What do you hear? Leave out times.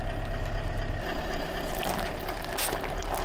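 Low, steady rumble of a car creeping forward at walking pace, with a few faint sharp crunches as its tyre crushes food items on the asphalt.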